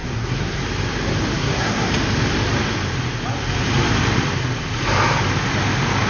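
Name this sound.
car engine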